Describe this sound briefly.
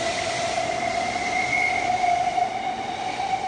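Taiwan High Speed Rail 700T high-speed train accelerating out of the station past the platform: a whine that rises slowly in pitch, from the traction motors, over the rush of the passing cars.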